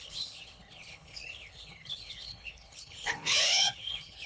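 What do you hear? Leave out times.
Rose-ringed parakeets calling.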